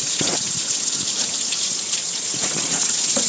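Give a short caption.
Water from a hose spraying onto a gas grill: a steady hiss of spray, with water splashing and running off the metal lid and control panel.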